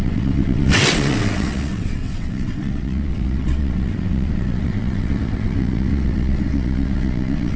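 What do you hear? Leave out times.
Chevrolet 4.3 L LB4 V6 with Holley Sniper EFI and open, unmuffled headers idling steadily at about 800 rpm.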